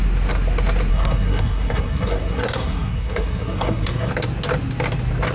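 Scattered clicks and light metal taps of a bit screwdriver working a fairing screw loose on a Yamaha R15 V3's lower side panel, one sharper click about two and a half seconds in, over a steady low rumble.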